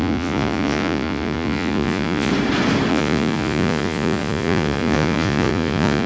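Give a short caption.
Intermodal freight train of wagons carrying truck semi-trailers rolling steadily past: a continuous rumble of wheels on rail, with repeated clacks as the wheels cross the rail joints.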